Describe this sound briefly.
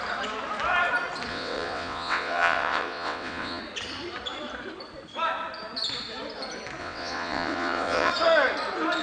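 A basketball bouncing on a hard gym floor during play, the dribbles mixed with indistinct shouts and voices of players and spectators.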